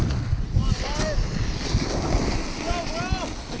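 Strong wind buffeting the microphone, a rough low rumble throughout, with faint voices calling out a couple of times.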